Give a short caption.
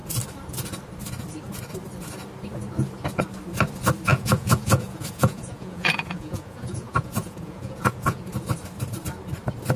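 Chinese cleaver chopping spring onions and ginger on a wooden chopping board.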